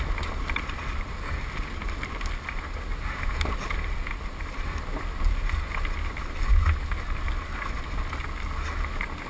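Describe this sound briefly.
KTM 250 XC-W two-stroke dirt bike engine running steadily at low throttle, heard through the rider's helmet camera with wind buffeting the microphone.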